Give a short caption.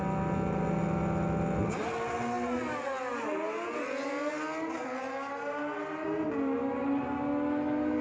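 Two sport motorcycles held at steady revs on the drag-strip start line.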